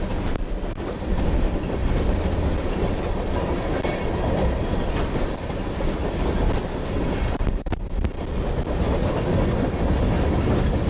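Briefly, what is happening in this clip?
A freight train of covered hopper cars rolling past, a steady loud rumble with the wheels clacking over the rail joints.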